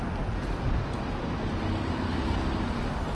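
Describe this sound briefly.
Street traffic: a steady background of passing vehicles' engines and tyres.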